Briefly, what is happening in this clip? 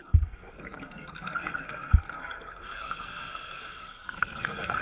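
A scuba diver's regulator breathing, heard underwater.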